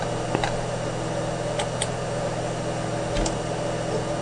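A few faint, separate computer mouse clicks, made while selecting an object on screen, over a steady low electrical hum.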